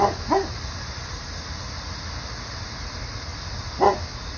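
A dog barking: two quick barks right at the start and one more near the end, over a steady low background rumble.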